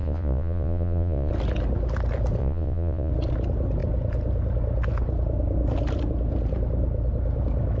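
Fishing boat's engine running with a steady low rumble, with water slapping against the hull at irregular moments.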